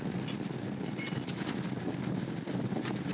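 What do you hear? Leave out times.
Airbus A380 takeoff roll heard from inside the passenger cabin: the engines at takeoff thrust make a loud, steady rush and rumble, with cabin fittings rattling and knocking as the aircraft speeds down the runway.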